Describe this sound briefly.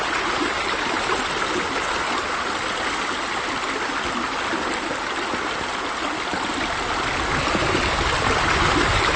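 Steady rushing of running water, like a stream, with no distinct splashes.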